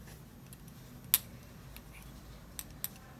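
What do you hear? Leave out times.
Metal circular knitting needles clicking and tapping as stitches are worked on chunky yarn: scattered light clicks.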